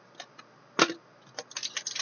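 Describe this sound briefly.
Hockey trading cards being handled and slid against one another as hands sort through a freshly opened pack: a few light clicks.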